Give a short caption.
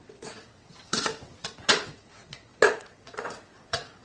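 A puppy knocking about a hollow plastic bowling-pin toy, which clatters against the wooden wardrobe door and floor in quick, irregular knocks, with a few heavier thumps.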